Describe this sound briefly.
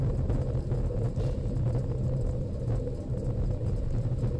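Steady low rumble of riding along a wet road.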